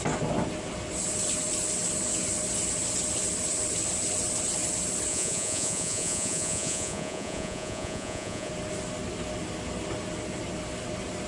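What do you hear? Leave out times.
A steady machine hum with a constant low tone, under scattered clicks and knocks of kitchenware.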